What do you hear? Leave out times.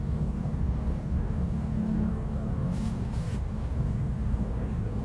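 Steady low outdoor rumble.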